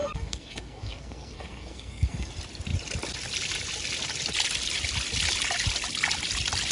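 Water running from the tap of a plastic water tank into a plastic basket of raw chicken intestines. It starts about halfway through and settles into a steady splashing stream.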